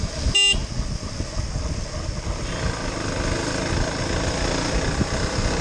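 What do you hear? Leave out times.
Riding noise from a KTM Duke motorcycle: a steady rumble of wind buffeting the microphone over the engine and tyres on a wet road.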